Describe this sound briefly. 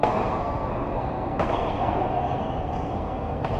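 Badminton doubles rally.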